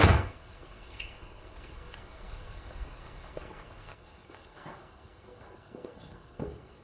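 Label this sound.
car bonnet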